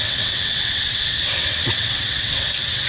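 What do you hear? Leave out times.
Steady high-pitched drone of insects.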